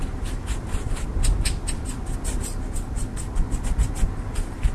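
Pressed pink makeup powder being scraped and crumbled out of its small metal pan with a tool, over a glass plate: an irregular run of sharp ticks and scratches, several a second, over a low rumble.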